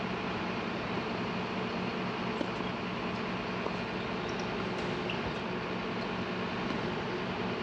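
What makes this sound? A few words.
tennis ball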